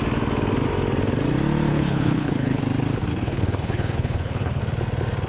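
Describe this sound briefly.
Dirt bike engine running while riding, revving up and down repeatedly between steadier stretches.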